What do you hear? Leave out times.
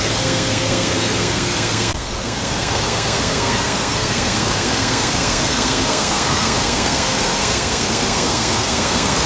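Steady, even hiss of broadband noise.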